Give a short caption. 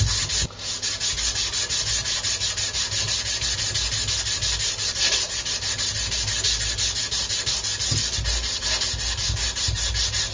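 Bench belt sander running with a steady whine while a wooden tool handle is held against its belt.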